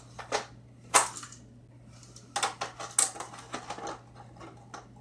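Plastic airsoft AK-47 being handled: a scatter of sharp plastic clicks and rattles, the loudest about a second in and a quick cluster around three seconds in.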